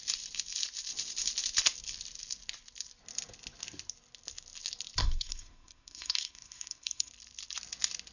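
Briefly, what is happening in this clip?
Close-miked crinkling and crackling of candy packaging being handled.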